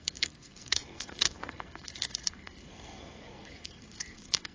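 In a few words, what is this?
corn cob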